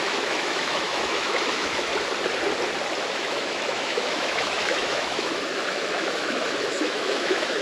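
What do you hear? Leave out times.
Shallow creek water running steadily over a rocky riffle: a constant, even rushing.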